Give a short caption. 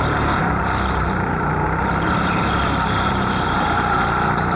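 Go-kart engine running under way, heard from on board, its revs rising and falling as the kart is driven round the track.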